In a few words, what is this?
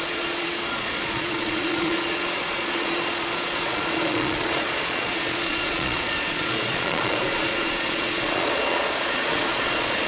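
machine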